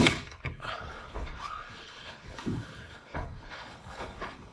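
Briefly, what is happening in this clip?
Lighting cable being pulled and handled through timber roof studwork: rubbing and scattered knocks against the wood.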